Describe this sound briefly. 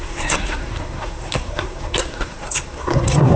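Close-up chewing of rice and egg curry eaten by hand, with a steady run of small wet mouth clicks and smacks.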